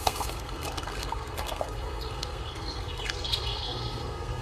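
Water splashing and sloshing in a shallow ditch as men wade and work a bamboo fish trap, in short irregular splashes.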